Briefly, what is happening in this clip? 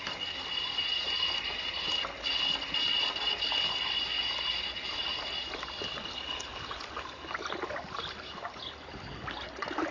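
Small waves lapping and splashing at the water's edge.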